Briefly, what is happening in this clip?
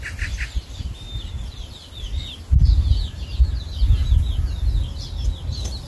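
Cheonggye chickens (blue-egg-laying hens) clucking softly among dense high chirping of small wild birds, with scattered low rumbles and knocks.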